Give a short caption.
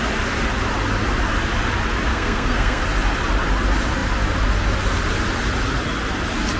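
Steady city street ambience with a continuous low rumble of traffic.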